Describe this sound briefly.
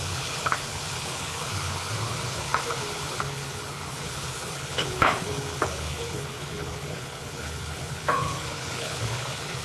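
Cherries sizzling with a steady hiss in a hot saucepan over a gas flame, stirred with a wooden spatula, with a scattering of light knocks of fruit and spatula against the pan.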